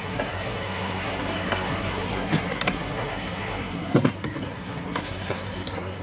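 A semi truck's diesel engine idling steadily, with a few clunks and knocks from rummaging in the tractor's side storage compartment; the loudest knock comes about three and a half seconds in.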